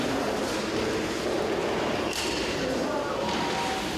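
Room tone of a large, echoing gallery hall: faint, indistinct voices murmuring in the background, with a few short clicks or footsteps on the hard floor, the sharpest a little after two seconds in.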